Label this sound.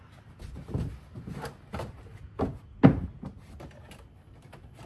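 shop vacuum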